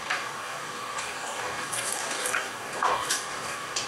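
Someone chugging from a glass bottle: faint, irregular gulps and liquid clicks in the bottle neck, several over a few seconds.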